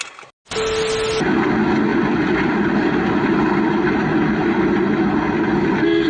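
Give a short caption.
Road and engine noise of a vehicle driving in city traffic, heard through a dashcam.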